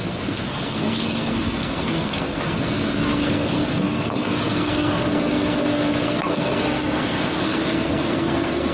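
Kitchen noise at a hotteok stall: a steady hiss with a low hum, and a few light clacks of utensils, the sharpest about six and a half seconds in.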